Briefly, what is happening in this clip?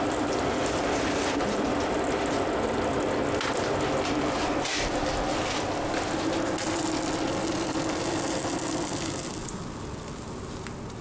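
Sugar syrup for hard candy boiling in a pot.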